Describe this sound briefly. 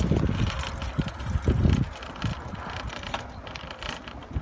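Bicycle rolling with its rear freewheel ticking, and gusts of wind buffeting the microphone.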